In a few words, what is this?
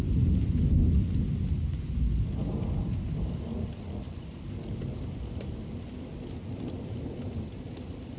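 thunderstorm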